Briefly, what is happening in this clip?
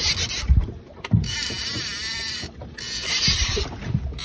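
Fishing reel winding in line in several spurts, a whirring hiss that starts and stops abruptly, as a hooked dentex is brought up on a hard-bent rod. Low sloshes and knocks of water against the boat underneath.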